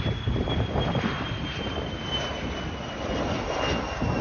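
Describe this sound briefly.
Cessna Citation X jet climbing out after takeoff, its twin Rolls-Royce AE 3007 turbofans giving a loud rumble with a high whine that slowly falls in pitch.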